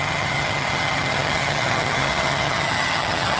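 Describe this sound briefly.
Diesel engine of a semi tractor pulling a loaded lowboy trailer, running steadily at low speed and growing gradually louder as it approaches. A faint steady high tone sits above the engine.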